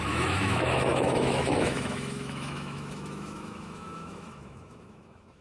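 A car driving away. Engine and road noise swell to their loudest about one and a half seconds in, then fade steadily as it pulls off into the distance, dying out near the end.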